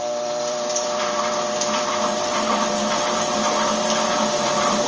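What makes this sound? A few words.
electric motor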